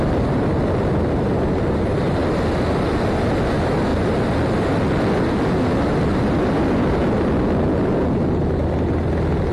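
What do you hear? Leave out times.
Vedeneyev M-14P nine-cylinder radial engine and propeller of a Yak-55M aerobatic plane running under power, heard through a wing-mounted camera's microphone.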